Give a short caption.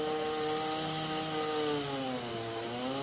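Petrol chainsaw cutting a tree trunk.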